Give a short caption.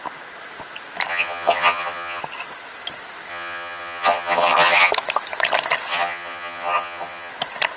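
Sea water sloshing and splashing against a camera held at the water's surface among small waves.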